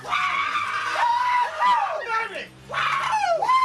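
Men whooping and yelling wordlessly in high-pitched, wavering voices, in several bursts with a short pause a little past the middle.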